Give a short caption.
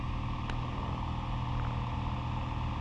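Single-engine light aircraft's piston engine and propeller running steadily at takeoff power, heard inside the cockpit through the takeoff roll and climb-out.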